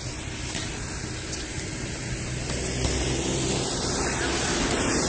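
Steady low rumble, a little louder after about three seconds, with a few sharp thuds of a ball being kicked, the clearest just under a second in and at about three seconds.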